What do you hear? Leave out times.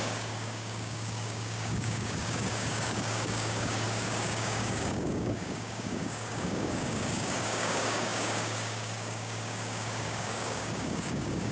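Ocean surf breaking and washing up a sandy beach.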